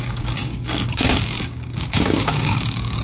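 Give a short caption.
Two Beyblade spinning tops, Lightning L-Drago and Aries, spinning in a plastic stadium and clacking together, with a string of sharp clicks and knocks at irregular intervals.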